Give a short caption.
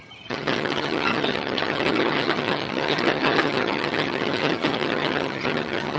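Footsteps on wooden porch boards, about five slow steps.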